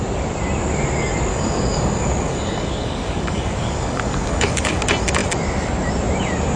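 Sneakered feet shifting in shallow river water over stones, giving a quick cluster of clicks and light splashes about four and a half seconds in, over a steady low rush of outdoor water-and-air noise. A thin, high, insect-like whine fades out about halfway through.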